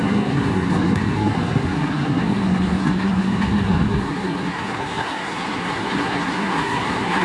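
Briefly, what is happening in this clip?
Kubota DC-70 Plus rice combine harvester running as it cuts and threshes rice: a steady diesel engine hum over a broad mechanical noise from the harvesting machinery.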